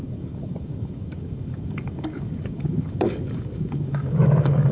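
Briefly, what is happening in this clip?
Freezing sea ice cracking and rumbling as it builds.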